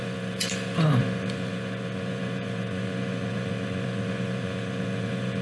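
A quick slurp of stew broth from a spoon about half a second in, followed by a short, pleased, falling "oh", then a steady low hum of room noise while she chews.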